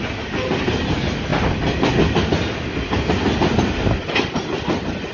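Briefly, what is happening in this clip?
Freight train's covered hopper wagons rolling past at speed.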